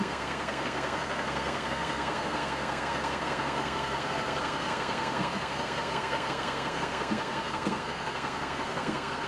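Semi-truck tractor's diesel engine idling steadily.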